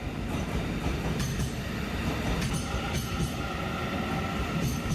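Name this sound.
electric train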